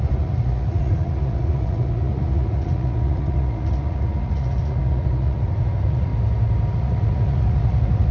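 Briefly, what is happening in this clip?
Inside a Scania K360 coach with an Irizar i6 body, cruising at steady speed. The rear-mounted five-cylinder diesel and the tyres on the road give a steady low drone, with faint steady whining tones above it and only gentle rises and falls in loudness.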